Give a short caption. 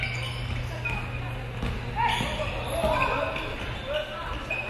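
Basketball bouncing on a hardwood gym floor during play, mixed with players' scattered shouts and calls, over a steady low hum.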